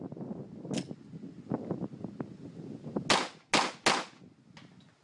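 Fort-12G 9 mm P.A.K. gas pistol firing: one sharp shot about a second in, then three louder shots in quick succession near the middle.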